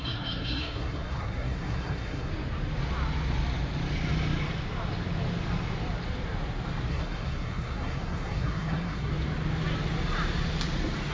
Ln., Guandong Rd., East Dist., Hsinchu City - Traditional market streets
Traditional market streets, Binaural recordings, Sony PCM D100+ Soundman OKM II
Hsinchu City, Taiwan, 12 September, ~09:00